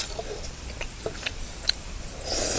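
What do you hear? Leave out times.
Light scattered clicks and scrapes of a wooden utensil against a stainless steel camp mug.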